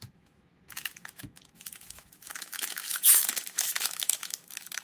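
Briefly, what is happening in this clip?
A Topps baseball card pack's wrapper being torn open and crinkled by hand.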